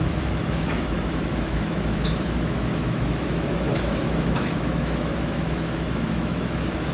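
Eating by hand: a few faint clicks and smacks of chewing over a steady hum and hiss of background noise.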